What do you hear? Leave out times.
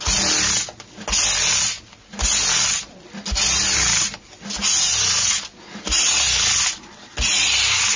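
Sanding block rubbed back and forth along a guitar's wooden fingerboard, the frets out for a refret.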